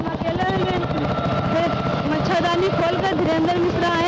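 A woman speaking over a steady low rumble.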